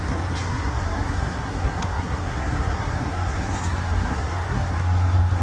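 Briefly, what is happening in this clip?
Steady low hum of electric tram equipment at the depot, with an even outdoor background noise and a few faint clicks.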